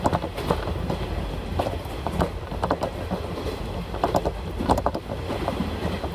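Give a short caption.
Diesel railcar running at speed, heard from inside the passenger cabin: a steady low rumble with the wheels clattering over rail joints in irregular clusters of knocks.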